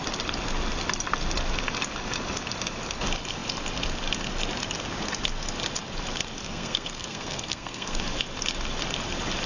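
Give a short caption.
Dumplings frying in oil in a nonstick pan: a steady crackling sizzle, with now and then a tap of chopsticks as they are turned.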